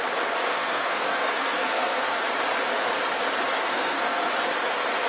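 Small river rushing steadily over rocks and shallow rapids, running full after recent rains.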